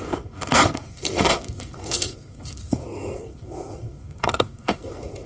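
Handling noises: irregular light clicks, scrapes and rustles, the sharpest click about a second in.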